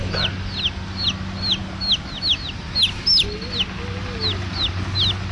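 Baby chicks peeping over and over: short, high, falling peeps, about three or four a second, over a steady low hum.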